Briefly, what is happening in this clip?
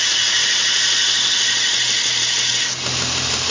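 An angle grinder's abrasive disc cuts a steel blank, its motor tone wavering as the load changes.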